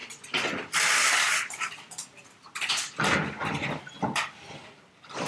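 A pet dog being let out through the back door: several short noisy bursts, the loudest about half a second in.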